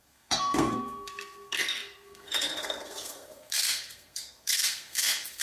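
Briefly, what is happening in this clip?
Kitchen handling sounds while crepe batter ingredients go into a stainless steel mixing bowl: clinks, taps and knocks of the bowl, glass and utensils.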